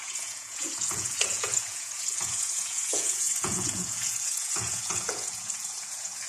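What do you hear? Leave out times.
Chicken pieces sizzling in hot oil in a wok, with a steady high hiss. A wooden spatula stirs them, scraping and knocking against the pan at irregular moments.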